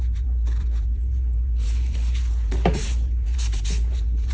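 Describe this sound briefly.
Paintbrush rubbing and stroking on watercolour paper, with a few small taps and knocks.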